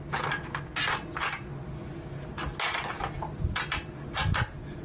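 A metal spanner clinking against the aluminium mounting rails and clamp bolts while the solar-panel mounting bolts are tightened: a series of irregular sharp metallic clicks.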